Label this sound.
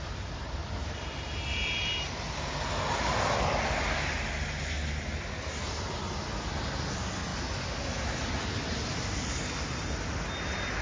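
car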